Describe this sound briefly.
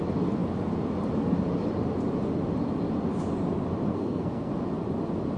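Steady low rumble of the Al Boraq high-speed train running at speed, heard from inside its double-deck Alstom Euroduplex carriage.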